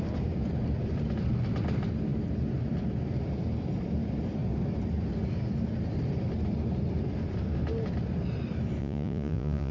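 Steady low rumble of a moving road vehicle, engine and tyre noise heard from inside the cabin.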